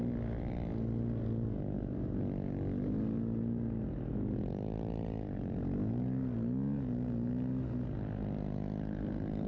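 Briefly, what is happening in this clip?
Snow bike (a dirt bike with a snow track kit) engine running hard under load, its revs rising and falling continually as it is ridden through deep snow, heard close up from the bike.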